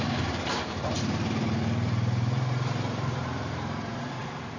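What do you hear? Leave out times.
A motor vehicle engine off-screen.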